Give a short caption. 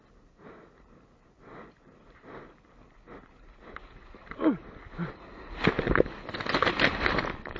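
Water churning against an action camera in the surf.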